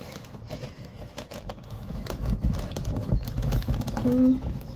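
Handling noise: a drinking glass knocking and scraping on cardboard as a plastic bag is worked under it, with scattered light clicks and soft thumps. A brief low hum comes about four seconds in.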